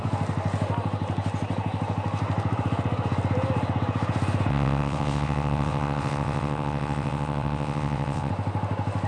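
Motorcycle engine, the TVS Apache RTR 200 4V's single-cylinder engine, running steadily under way, its firing pulses even with no revving up or down.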